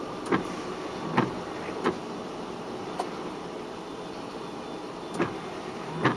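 Steady hum of a car cabin heard through a dashboard camera while the car sits stopped, broken by about seven short, sharp clicks at uneven intervals.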